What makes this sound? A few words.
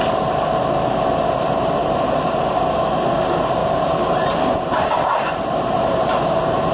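machine hum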